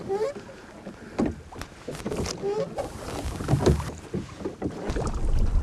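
Wooden oars of a small rowboat dipping and splashing through the water, with occasional knocks of the oars. From about four and a half seconds in, a low wind rumble on the microphone joins them.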